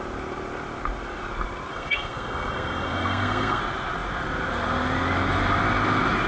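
Motorcycle engine running, heard muffled from a bike-mounted camera under wind and road noise, its pitch rising as it accelerates in the second half. There are a couple of light clicks and one short beep about two seconds in.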